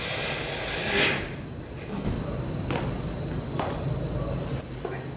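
Night insects chirring in a steady high-pitched drone, with hands rubbing and pressing over skin and cloth during a back massage: a swish about half a second in and two faint clicks near the middle.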